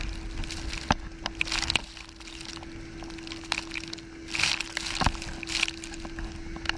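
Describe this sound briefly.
Wind and rushing water buffet a chest-mounted action camera on a banana boat towed at speed, with frequent knocks and scrapes against the camera.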